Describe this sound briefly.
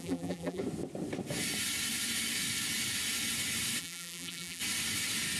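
A Robert Stephenson & Hawthorns 0-6-0 saddle-tank steam locomotive running along the line, heard close from its side.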